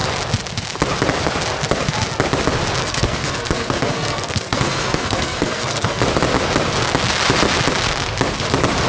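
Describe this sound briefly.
Fireworks finale: a continuous barrage of aerial bursts, many bangs overlapping in quick succession.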